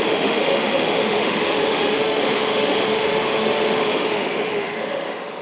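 Countertop blender motor running at high speed, blending an oil-and-vinegar poppy seed dressing. About four and a half seconds in it is switched off and spins down, fading and dropping in pitch.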